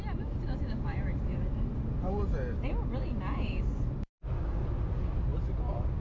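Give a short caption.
Steady low rumble of car road and engine noise heard inside the cabin while driving.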